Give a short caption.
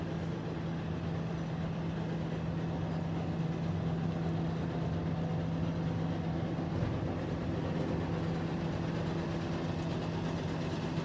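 Concrete mixer truck's diesel engine running steadily, a low even drone with a steady hum.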